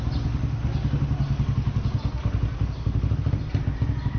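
A motor vehicle engine running close by, a steady low throb with a rapid pulse.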